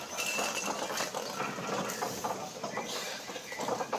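Cardboard cartons being handled and set down during container unloading, with irregular knocks and thuds over a busy, echoing background.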